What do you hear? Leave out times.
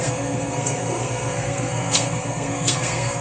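A steady low mechanical hum from a room appliance, with a few short sharp clicks of someone chewing a mouthful of noodles.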